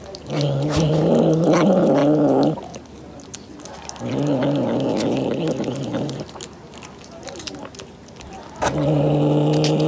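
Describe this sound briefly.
A cat growling while it licks at a lickable treat.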